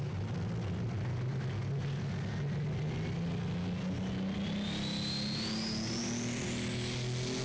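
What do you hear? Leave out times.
John Deere Pro Stock pulling tractor's turbocharged diesel engine at full load pulling the sled.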